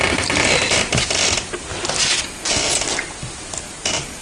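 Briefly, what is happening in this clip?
Siberian husky licking and nuzzling kittens close up: irregular soft rustling, licking and snuffling with a few small clicks.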